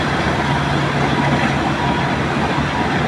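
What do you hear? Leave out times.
Steady drone of heavy earthmoving machinery's diesel engines.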